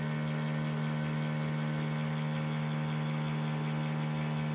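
A loud, steady low-pitched drone holding one constant pitch.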